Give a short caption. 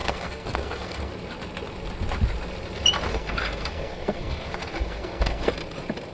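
Concrete mixer drum turning while tipped, wet mortar sliding out and spilling into a steel wheelbarrow with a dense crackle of sand and grit.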